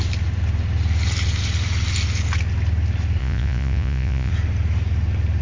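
Suzuki Jimny's engine running steadily with a strong low hum, and water splashing as a 4x4 goes through a water crossing, most noticeably between about a half and two seconds in.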